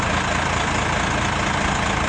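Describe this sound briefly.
Cummins 8.3 L inline-six diesel of a 1994 Ford LNT8000 truck running steadily while the truck's hydraulic inspection boom is being operated.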